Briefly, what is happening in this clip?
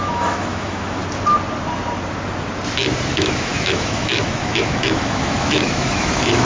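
Stainless-steel panels, latches and fittings of a kei-truck food stall being opened and set up.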